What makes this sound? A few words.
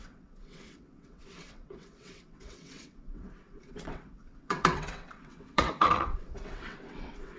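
pot stirring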